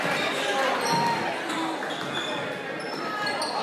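Indoor gym sound during a basketball game: a ball bouncing on the hardwood floor, short sneaker squeaks and spectators' voices. Right at the end the crowd breaks into loud cheering.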